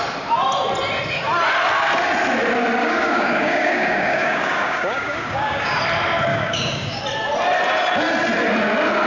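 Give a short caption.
Basketball being dribbled on a hardwood gym floor.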